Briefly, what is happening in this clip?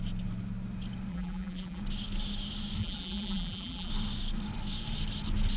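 A Chevrolet Silverado's 5.3-litre V8 pulling a tow load up to highway speed.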